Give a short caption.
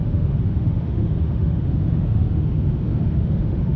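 Steady low rumble of tyres and engine heard inside a car's cabin while cruising at highway speed.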